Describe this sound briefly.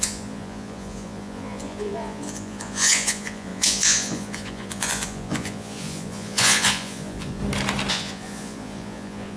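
Scattered sharp plastic clicks and taps as small stationery is handled: a mini stapler being clicked and children's plastic-handled scissors being opened and closed.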